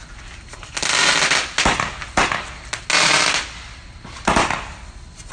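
Consumer fireworks going off shot after shot, likely from a multi-shot cake: sharp bangs mixed with short hissing bursts, about one every second or so.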